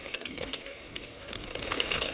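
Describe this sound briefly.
Mountain bike descending a hardpacked dirt and gravel trail: a steady rush of tyre rumble and wind on a chest-mounted camera, with knocks and rattles from the bike over bumps.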